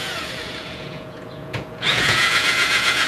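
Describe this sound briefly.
Power drill-driver tightening a screw into a fan's housing, run in three spurts.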